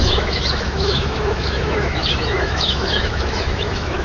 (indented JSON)
{
  "title": "Groß Neuendorf, Oder - Ufer / river bank",
  "date": "2010-05-23 12:40:00",
  "description": "am Ufer / river bank, insects, frogs, birds, people talking, ambient",
  "latitude": "52.70",
  "longitude": "14.41",
  "altitude": "9",
  "timezone": "Europe/Berlin"
}